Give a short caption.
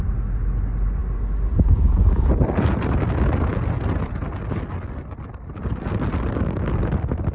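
A Suzuki car driving with a window open.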